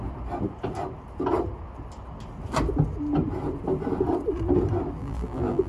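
Domestic pigeons cooing in low, wavering notes, mostly in the second half, with short scuffing and rustling sounds mixed in.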